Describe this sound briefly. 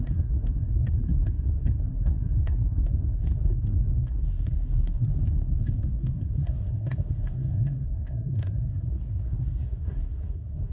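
A car driving, with a steady low rumble of engine and road noise and faint scattered ticks over it.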